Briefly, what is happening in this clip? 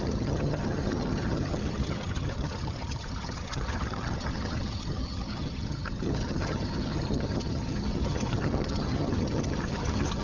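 Wind rushing over the action camera's microphone during a mountain-bike descent, mixed with tyres rolling over dirt and the rattle of a Scott Ransom 910 full-suspension bike over rough ground.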